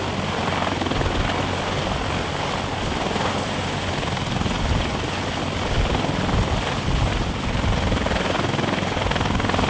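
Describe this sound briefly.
CH-53E Super Stallion heavy-lift helicopter hovering low overhead, its rotor and turbine engines running steadily with a low hum.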